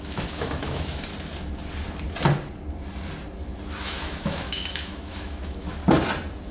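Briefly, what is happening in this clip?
Cardboard box flaps being handled and shredded paper packing fill rustling as hands dig into it.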